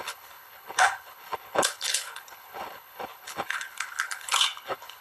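An egg rapped once sharply on the rim of a ceramic mixing bowl about a second in, then the shell crackling in short bursts as it is pulled apart and the egg opened into the bowl.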